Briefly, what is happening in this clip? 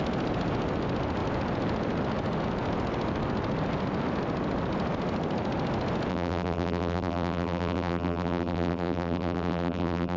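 JH Aircraft Corsair ultralight in flight: its engine and propeller running steadily at cruise, with rushing air over a wing-mounted camera.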